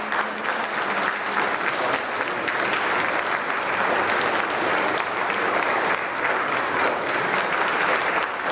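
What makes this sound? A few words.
applause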